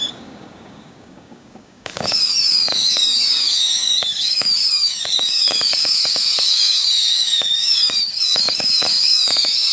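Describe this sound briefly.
T-Sky Gatling roman candle firing a rapid stream of whistling shots: shrill whistles that waver and fall, over a constant run of sharp pops.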